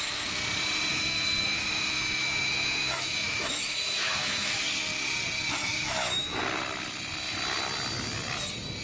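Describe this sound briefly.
Kasama Srimok radio-controlled model helicopter spooling up.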